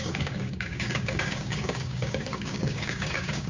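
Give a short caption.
A wire balloon whisk beating a runny egg, sugar and oil mixture in a mixing bowl.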